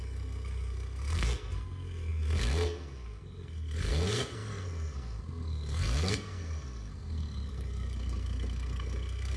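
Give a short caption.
Audi RS3 8V's turbocharged 2.5-litre five-cylinder engine through an Armytrix aftermarket exhaust, stationary and being revved: loud, sharp blips that rise and fall quickly, repeated many times, with spells of idle between the runs of revs.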